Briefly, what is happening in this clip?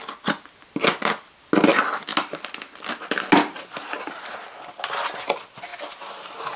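Packing tape and a plastic packing-slip pouch being torn and peeled off a cardboard shipping box, with irregular crinkling and rustling.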